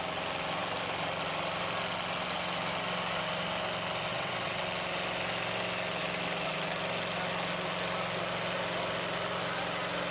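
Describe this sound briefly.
International Harvester 1468's naturally aspirated V8 diesel running hard under load, pulling a weight-transfer sled.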